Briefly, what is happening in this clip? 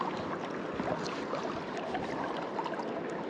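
Creek water rushing, a steady even hiss of flowing current.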